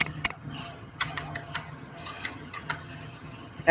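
Two sharp computer mouse clicks a quarter second apart, then about ten lighter keystrokes on a computer keyboard.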